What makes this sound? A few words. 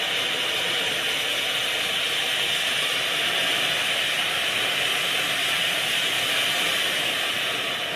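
fountain firework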